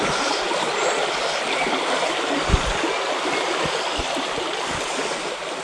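Shallow, low-water stream running over stones, a steady rush of water, with a few soft low bumps in the middle; it fades out gradually near the end.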